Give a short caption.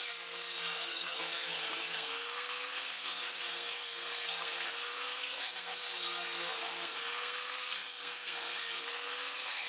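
Angle grinder with an abrasive disc sanding HDPE geomembrane liner, its motor whine wavering as it is pressed into the sheet, roughening the surface ready for extrusion welding.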